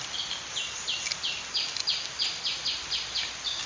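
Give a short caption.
Forest ambience.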